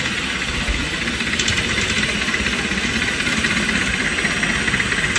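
5-inch gauge live steam model of a Highland Railway Loch Class locomotive running at a distance: a faint, steady hiss of steam and exhaust with quick, even little beats, growing slightly louder.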